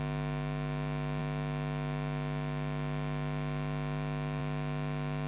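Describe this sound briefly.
Loud, steady electrical mains hum from a microphone's audio line: a constant buzz made of many evenly spaced tones.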